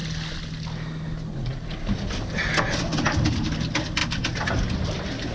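Boat's engine idling with a steady low hum, with a scatter of sharp clicks and knocks in the second half.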